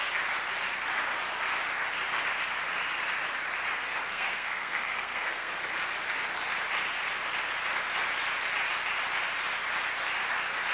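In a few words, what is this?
audience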